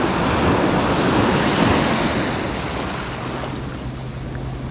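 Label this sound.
waves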